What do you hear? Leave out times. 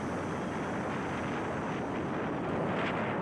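Wind rushing over the microphone of a moving vehicle.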